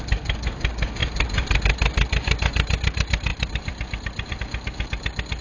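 Hanomag R16 tractor's diesel engine running under load while pulling a plough, with a rapid, even knocking beat.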